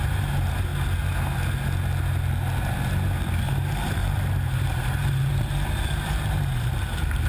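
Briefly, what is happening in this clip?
Snowmobile engine running steadily while riding through deep powder, heard from on board, its pitch rising and falling several times as the throttle changes.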